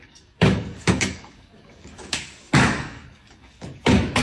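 Part-filled plastic water bottle being flipped and landing on a tabletop: a series of sharp thuds, the loudest ones each followed closely by a smaller second knock.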